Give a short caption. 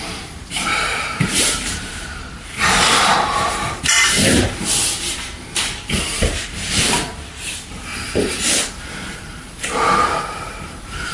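A man breathing hard from the exertion of a core workout.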